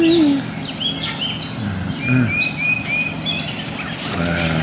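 Birds calling outdoors: many short, high chirps come in irregular runs, with a few lower, deeper calls mixed in over a steady background hiss.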